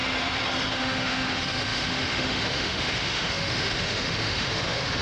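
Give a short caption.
Slow freight train of covered hopper cars rolling past, a steady roar of steel wheels on rail.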